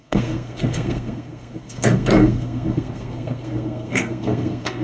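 Handling noise from refitting a rubber drain hose and its wire spring clip onto a washing machine's drain pump outlet: a scatter of faint clicks and rubbing, loudest about halfway, over a low steady hum.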